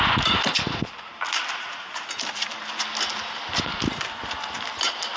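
Badminton rally in an indoor hall: sharp clicks of rackets striking the shuttlecock and knocks of players' shoes on the court, spaced irregularly. For about the first second a louder hall noise lies over them and then drops away suddenly.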